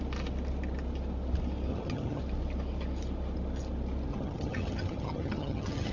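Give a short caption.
Steady low hum inside a car cabin, with faint chewing and a few small clicks and rustles from eating a burger and fries.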